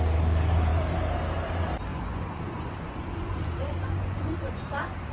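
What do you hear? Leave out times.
A motor vehicle engine running steadily, heard as a continuous low hum.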